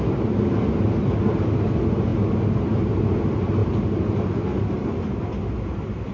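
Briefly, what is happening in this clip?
Running noise of a Yokohama Municipal Subway 4000-series train, heard from inside the car in a tunnel: the rumble of wheels on rail and the car body.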